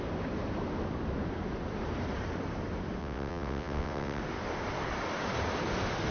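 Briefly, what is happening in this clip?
Ocean surf washing and breaking against coastal rocks: a steady rushing wash that swells and eases, with wind buffeting the microphone.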